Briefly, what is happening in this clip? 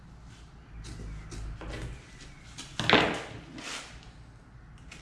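Marine carpet being trimmed along the edge of a plywood boat-floor panel: scissors snipping and crunching through the carpet, with irregular knocks and scrapes of handling against the board.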